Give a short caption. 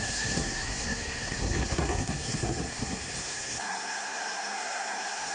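Pressure washer running while a snow foam lance sprays foam onto a car.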